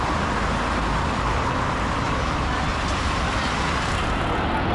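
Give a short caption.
City street traffic: passing cars with a steady road noise and low engine hum.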